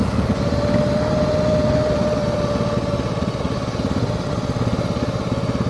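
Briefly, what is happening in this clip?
Dual-sport motorcycle engine running steadily under way, an even, rapid pulsing with no revving up or down.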